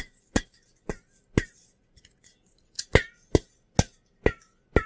me hitting a metal compressed air can. it makes some nice pitch shifting reverberations when tapped. this was recorded at my desk
compressed, spray, warping, hit, impact, metallic, can, foley, metal